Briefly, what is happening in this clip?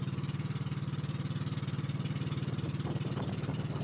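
Motorized outrigger boat's engine running steadily while the boat cruises, with a steady hiss of wind and water over it.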